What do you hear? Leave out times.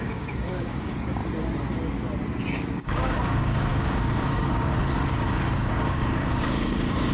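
A steady low engine hum with indistinct voices in the background.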